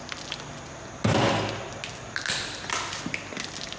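Beer cans being shotgunned: a sharp crack and fizzing hiss as a can's tab is popped open, about a second in. Smaller cracks and clicks follow as the second can opens, with beer gushing out.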